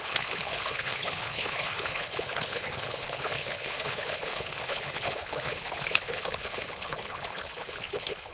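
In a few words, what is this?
spring water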